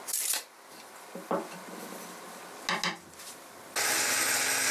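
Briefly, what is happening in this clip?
A few clicks and knocks from handling a tape measure and a wooden dowel.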